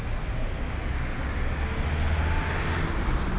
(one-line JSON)
{"title": "Minsheng E. Rd., Songshan Dist. - on the Road", "date": "2014-02-08 13:34:00", "description": "walking on the Road, Traffic Sound, Birds singing, Binaural recordings, Zoom H4n+ Soundman OKM II", "latitude": "25.06", "longitude": "121.54", "timezone": "Asia/Taipei"}